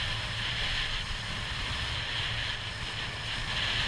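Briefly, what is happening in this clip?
Snowboard sliding and carving down a groomed slope, its edges scraping over the snow in a steady hiss that swells and fades with each turn.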